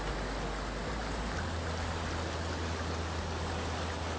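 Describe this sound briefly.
Fast mountain river rushing over boulders in rapids, a steady rush of water.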